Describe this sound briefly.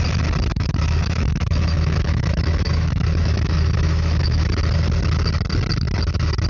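Tractor engine running steadily while pulling a planter through the field, a constant low drone heard from inside the cab.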